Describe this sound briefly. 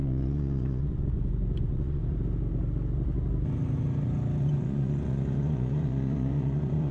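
Polaris RZR side-by-side engine running under a driver's throttle at low trail speed, heard from inside the cab, its pitch rising and falling as the revs change.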